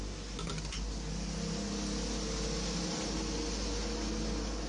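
A few sharp plastic clicks about half a second in as a mini-USB plug is pushed into its socket on a satellite receiver's circuit board, over a steady low hum with several held tones.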